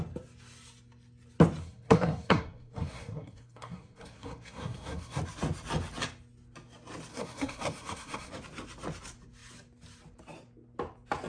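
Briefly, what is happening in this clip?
Wooden parts being handled on a wooden workbench: irregular knocks and scrapes of wood on wood.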